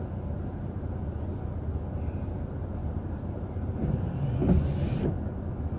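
Car driving on a road, heard from inside the cabin through a dash recorder: a steady low rumble of engine and tyre noise. About four seconds in, a louder swell of noise rises and fades over about a second.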